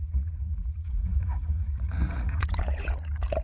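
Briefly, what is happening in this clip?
Wind buffeting the boat-mounted camera's microphone over water rushing along the hull of a Mach 2 Moth sailing dinghy under way.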